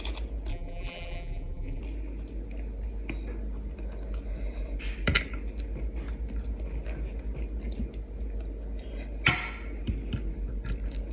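Eating sounds: soft chewing and small clicks as fish is picked apart by hand on a ceramic plate, with two louder clacks about five and nine seconds in. A steady low hum runs underneath.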